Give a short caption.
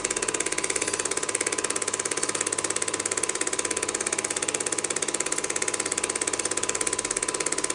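Cine film projector running: a steady mechanical whirring with a thin, unchanging tone.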